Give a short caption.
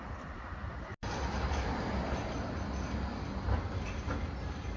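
Bombardier Flexity 2 tram running along street track, a steady rail rumble.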